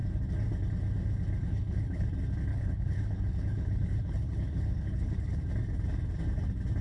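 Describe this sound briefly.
Small-block Chevy 350 V8 idling steadily on a cold start through Flowmaster 40 series mufflers on a true dual exhaust with shorty headers and an X-pipe. The idle stays high, around 900 rpm, and will not come down.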